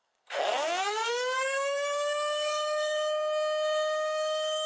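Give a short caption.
1929 Federal Electric Model 2 tornado siren starting up at full power.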